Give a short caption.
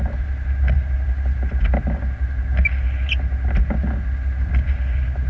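Steady low rumble of a vehicle driving, heard from inside the cab in a blizzard.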